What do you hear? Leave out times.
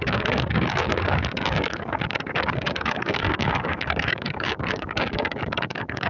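Wind buffeting the microphone: a loud, gusty rush that swells and dips throughout.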